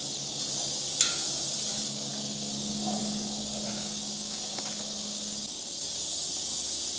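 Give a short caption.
Steady high chorus of insects.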